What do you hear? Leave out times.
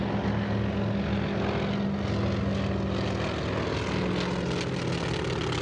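Radial-engined propeller warbirds flying past low, one after another.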